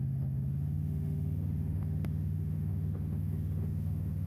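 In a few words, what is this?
motorboat engine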